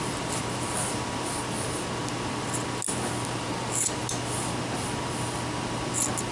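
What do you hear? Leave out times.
Hair-cutting scissors snipping over a comb at the nape, blending the clippered hair so no line shows: scattered single snips.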